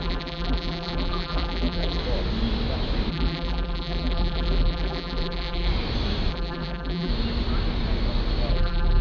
台灣高鐵台中站, Taiwan - In the square outside the station
In the square outside the station